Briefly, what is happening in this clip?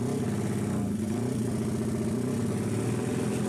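Honda Tiger drag bike's single-cylinder four-stroke engine, bored up to 300cc, idling with a few light throttle blips.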